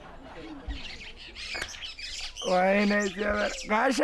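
Loud wordless vocal calls: a pitched call held in two parts about three seconds in, then a call that falls in pitch at the very end, over faint earlier chirps.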